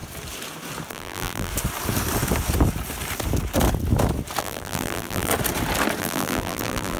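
Crunching footsteps in snow and a plastic sled scraping over it as a husky pulls it, louder from about one and a half seconds in, with some wind noise on the microphone.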